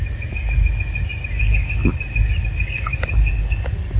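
An insect trilling on one steady high note for about three and a half seconds, stopping shortly before the end, over a constant fainter, higher insect drone.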